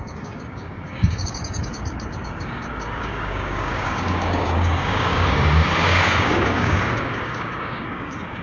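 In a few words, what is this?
wind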